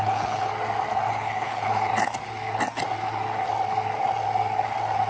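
Stick (immersion) blender running in a plastic cup, its motor humming steadily as it blends garlic aioli, with a few brief clicks from the blade head against the cup; the motor cuts off shortly before the end.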